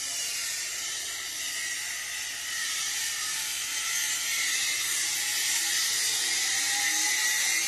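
Power cutting tool cutting through steel reinforcing rod (rebar), a steady high-pitched grinding that stops abruptly near the end.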